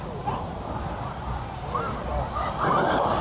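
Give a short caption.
Battery-powered brushless RC trucks accelerating and braking on a dirt track. Their motors and drivetrains whine, rising and falling in about eight separate bursts.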